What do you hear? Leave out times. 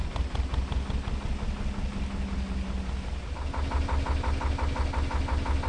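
Narrowboat's inboard diesel engine running at slow speed with a steady low beat.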